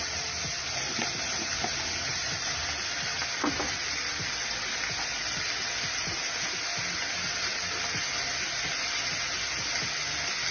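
Dry fish, onion and green chillies frying in a saucepan: a steady sizzling hiss, with two light knocks about one and three seconds in.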